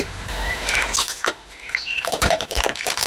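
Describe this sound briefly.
Brittle objects cracking and breaking as a car tyre rolls over them, in a run of short clips that cut off suddenly several times.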